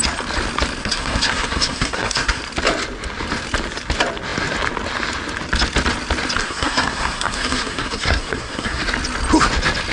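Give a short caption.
Mountain bike riding fast down a rocky dirt trail: a steady wind rumble on the camera mic, with the tyres crunching over dirt and loose stones and the chain and frame rattling in quick, irregular knocks over the bumps.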